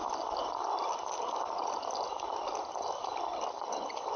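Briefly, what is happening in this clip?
Stone hand quern being turned to grind dry ragi (finger millet) into flour.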